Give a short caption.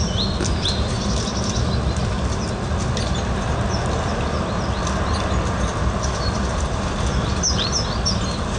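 Short high bird chirps scattered throughout over a steady low background noise.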